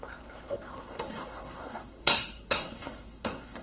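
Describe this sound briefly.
Metal potato masher mashing sautéed onions in a stainless steel frying pan: irregular metal-on-metal clanks and scrapes against the pan.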